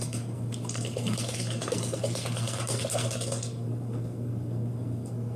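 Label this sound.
paint bottle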